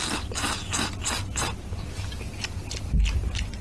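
Close-miked eating of wide starch noodles from a bowl: a quick string of short wet slurping noises in the first second and a half, then softer chewing, with a low thump about three seconds in.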